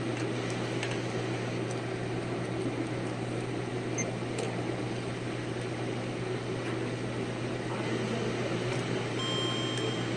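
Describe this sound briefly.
Steady low mechanical hum of room equipment.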